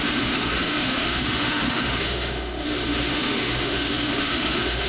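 Sewing machine running steadily as it stitches a seam along the edge of a fabric cushion cover, with a brief pause about two and a half seconds in.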